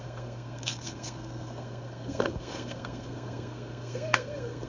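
Scattered clicks and rubbing from a handheld phone being moved about and brushed by a sleeve, over a steady low hum. A brief voice sound comes near the end.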